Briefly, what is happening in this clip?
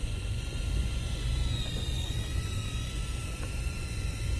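Steady low rumble of a fishing boat's engine, overlaid by a steady high-pitched mechanical whine.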